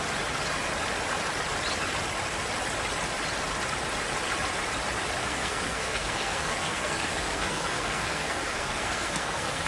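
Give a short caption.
Steady rush of running water, even and unbroken.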